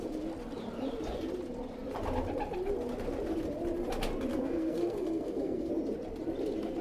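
Several domestic pigeons in a rooftop loft cooing continuously, their low calls overlapping. A couple of brief clicks come about two and four seconds in.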